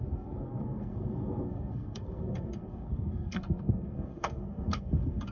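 Sharp, irregular clicks of a metal clip-removal tool prying at a broken plastic fender-trim clip, about half a dozen of them from around two seconds in, over a steady low rumble.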